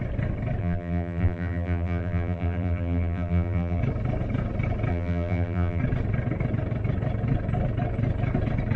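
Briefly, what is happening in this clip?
A small wooden boat's engine running steadily, without changing speed.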